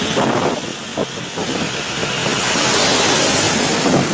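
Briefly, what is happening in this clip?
Trucks and other vehicles passing on a busy highway: diesel engine hum and tyre noise that swells and fades as each one goes by, several times.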